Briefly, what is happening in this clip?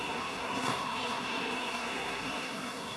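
1927 GE Monitor Top refrigerator running just after being switched on.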